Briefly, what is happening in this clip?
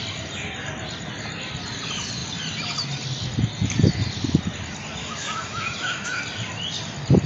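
12-coach EMU local train pulling away, its traction motors whining as a cluster of tones that rise slowly in pitch as it gathers speed.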